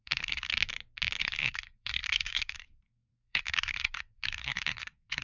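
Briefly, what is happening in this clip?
Typing on a Keydous NJ87 Pro tenkeyless mechanical keyboard with Kailh Box Coffee switches and PBT keycaps.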